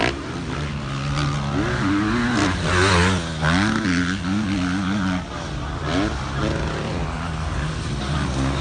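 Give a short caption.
Motocross dirt bike engines racing, revving up and dropping back again and again as the riders work the throttle, with louder surges as bikes pass.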